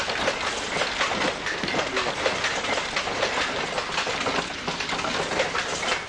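Power loom weaving tweed cloth: a loud, steady clatter of rapid mechanical clicks and knocks.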